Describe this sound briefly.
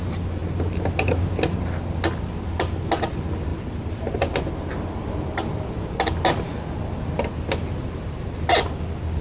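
Scattered faint clicks and metallic knocks of hand tools as a lineman works on an overhead power-line connection at the top of a wooden pole, a few louder clinks standing out, over a low steady background hum.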